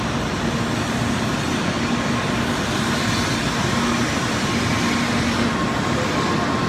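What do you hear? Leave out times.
N700A-series Shinkansen train pulling out of the station, its cars rolling past close by with a steady running noise and hum. It grows a little louder as the train gathers speed.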